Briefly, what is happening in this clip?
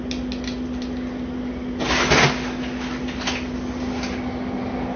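Seed grain poured by hand into a plastic tub, rattling in a series of short pours spread through, with a steady low hum underneath.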